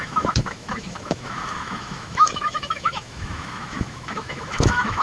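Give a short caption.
Homemade shampoo-and-salt slime being squeezed and pulled apart between fingers: faint sticky clicks, pops and squelches, with a couple of brief squeaky stretches.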